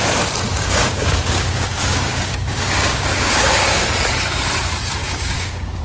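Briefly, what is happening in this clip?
Plastic wrapping and cardboard rustling and crinkling as flat-pack wooden hutch panels are pulled out of their box, over a low wind rumble on the microphone.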